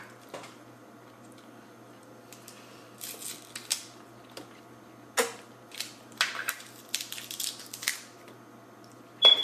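Boiled crab legs being cracked and picked apart by hand: scattered sharp cracks and snaps of shell, coming in clusters through the middle. The loudest is a single sharp click with a brief ring just before the end.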